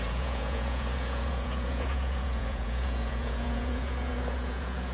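Caterpillar 907H compact wheel loader's diesel engine running steadily with a low drone as the loader drives and turns.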